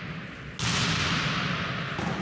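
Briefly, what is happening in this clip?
Volleyball impacts echoing in a large sports hall.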